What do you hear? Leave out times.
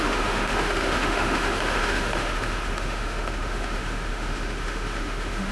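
Steady rushing noise of water outdoors.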